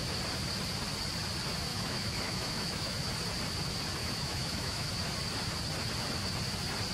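Steady, unbroken high-pitched drone of insects over a faint even hiss.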